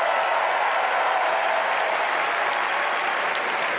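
Large convention-hall crowd applauding, a steady wash of clapping that eases slightly near the end.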